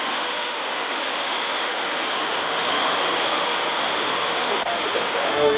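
Steady drone of a Piper Super Cub's engine and propeller mixed with wind rushing through the open cabin windows, heard inside the cockpit while the plane climbs. A brief click about five seconds in.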